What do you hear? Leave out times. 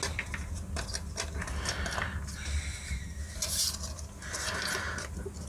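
Small plastic clicks and rubbing as the plastic case parts and circuit board of a DSO150 oscilloscope kit are handled and slid together by hand, over a steady low background rumble.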